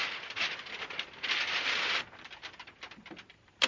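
Tyvek house wrap rustling and crackling as the sheet is handled and lifted, in heavy surges for the first two seconds and then in smaller crackles. A single sharp snap near the end is the loudest moment.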